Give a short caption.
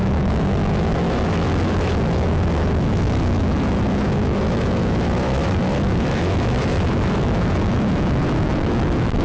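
Motocross bike engine revving up and down continuously as it rides the track, loud and distorted, with wind buffeting on the onboard microphone.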